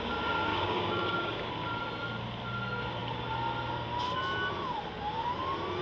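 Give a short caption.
Taylor GT 210 forklift plowing snow, its engine running with the pitch rising and falling.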